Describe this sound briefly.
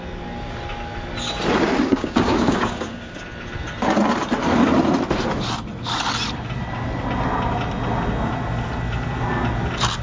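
Milwaukee M12 cordless driver run in four short bursts, backing out screws on an old air-conditioner condensing unit and its metal disconnect box.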